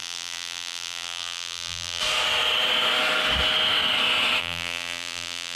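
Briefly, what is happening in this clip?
Electric angle grinder with a cutting disc cutting through a rusty steel pipe.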